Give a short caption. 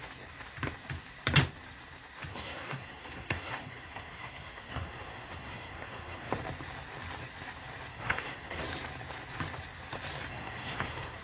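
Wooden spoon stirring glutinous rice paste in a stainless steel pot as it cooks and thickens, with irregular knocks and scrapes of the spoon against the pot over a steady low rumble.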